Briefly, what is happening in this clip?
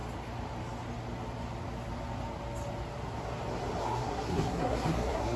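MAX light rail car running along the track, heard from inside the car.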